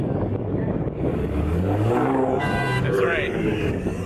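Nissan GT-R's twin-turbo V6 revving as the car pulls away, the engine note rising and then falling over about two seconds around the middle, with a brief high-pitched tone near the end and people talking.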